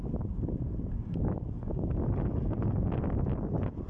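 Wind buffeting the microphone and road rumble from a moving car, a dense low rumble that gusts up and down unevenly.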